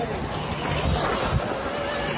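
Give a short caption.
Electric 1/10-scale 4WD off-road RC buggies racing, their motors whining up and down in pitch as they accelerate and brake.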